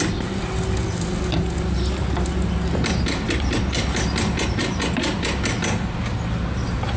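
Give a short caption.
Light plastic clicks from a mechanical capillary thermostat being handled in a gloved hand.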